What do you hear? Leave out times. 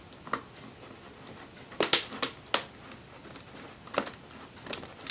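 Hard plastic product packaging being cut open: an irregular run of sharp snips and cracks, a few times drawn out into a longer crackling as the plastic gives.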